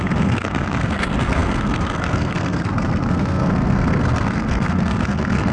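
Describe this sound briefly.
Steady rush of wind over an action camera's microphone with a mountain bike's tyres rumbling on a dirt road during a fast downhill run, and scattered knocks as the bike rattles over bumps.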